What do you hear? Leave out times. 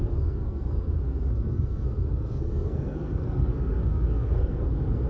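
Car driving, a steady low rumble of engine and road noise.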